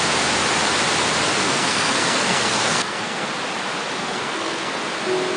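Water pouring over a small weir, a steady rushing. It is louder for about three seconds, then cuts suddenly to a quieter, more distant rush of the same cascade.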